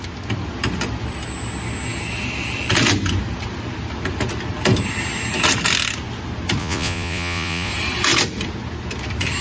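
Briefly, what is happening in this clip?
Hand tools working on a Ford Super Duty's rear differential as the carrier and bearing caps are fitted.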